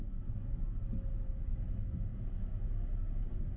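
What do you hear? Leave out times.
Mitsubishi Crystal Mover C810A rubber-tyred light rail car running along its guideway: a steady low rumble with a motor whine that glides in pitch.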